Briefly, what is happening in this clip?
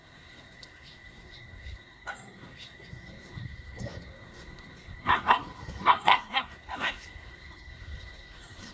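Ten-week-old Samoyed puppies play-barking in short, high-pitched yips and barks.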